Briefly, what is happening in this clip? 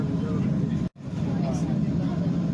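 Passenger train running at speed, heard from inside the carriage: a steady low rumble of wheels and running gear.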